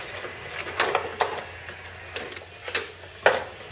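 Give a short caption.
Irregular clicks and taps of small hard parts being handled and fitted in the landing-gear door linkage of an RC jet model's wheel well, about a dozen sharp ones, over a faint steady low hum.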